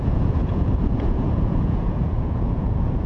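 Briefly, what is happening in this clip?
Steady rush of wind buffeting the microphone of a camera carried on a paraglider in flight.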